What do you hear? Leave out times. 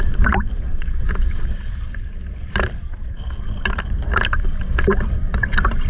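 Shallow sea water lapping and splashing against a waterproof camera held at the surface.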